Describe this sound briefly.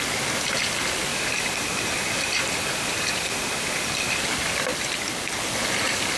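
Small waves lapping and ticking against a plastic kayak hull drifting on calm water, with a few sharper knocks now and then over a faint hiss.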